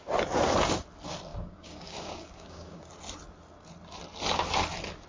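Clear plastic packaging crinkling and rustling in irregular bursts as it is handled and pulled off, loudest in the first second and again about four and a half seconds in.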